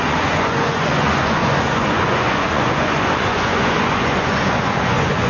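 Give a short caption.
Road traffic on a multi-lane avenue.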